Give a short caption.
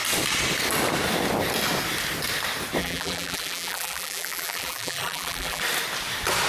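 Inline hockey skate wheels rolling and scraping over a plastic sport-court rink floor close to the microphone, with frequent sharp clacks of sticks and puck.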